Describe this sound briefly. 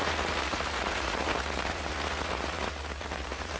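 Dense crackle and hiss of an old film's blank soundtrack, over a steady low hum, with no recorded sound on it.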